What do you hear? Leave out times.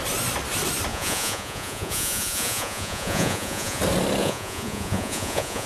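Power screwdriver driving screws into concealed cabinet hinge parts held in a steel jig, in a series of short bursts, over steady factory machinery noise.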